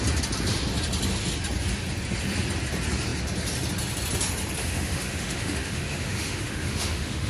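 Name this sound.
freight train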